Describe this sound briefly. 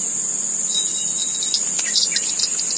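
Steady high-pitched drone of insects.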